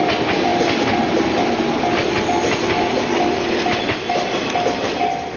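Yellow JR West 113 series electric train running past, its wheels clacking over rail joints in repeated clicks over a steady rumble that drops off near the end as the last car clears. A level-crossing warning bell rings in even repeated tones about twice a second throughout.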